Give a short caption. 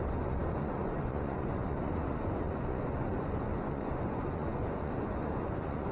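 River water pouring over a weir and churning in the pool below it: a steady, low roar of rushing water that holds one level, with no breaks or separate splashes.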